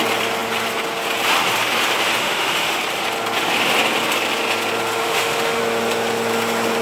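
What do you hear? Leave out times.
Two-stroke leaf blower running at high throttle.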